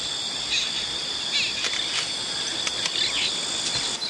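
Steady high-pitched insect drone in the bush, with a few short bird chirps over it.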